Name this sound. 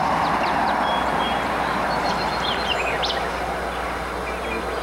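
bird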